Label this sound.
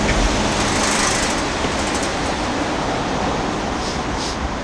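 road traffic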